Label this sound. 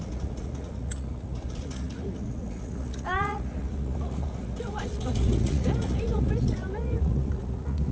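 wind noise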